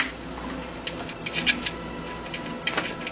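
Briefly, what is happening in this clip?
Scattered light clicks and taps of hands handling the alternator's wiring connector and terminal.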